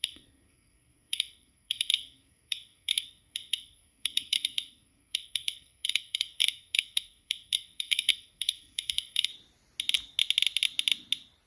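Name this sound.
Geiger counter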